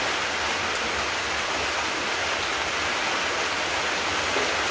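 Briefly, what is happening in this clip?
Steady rain falling, an even hiss that holds at one level throughout.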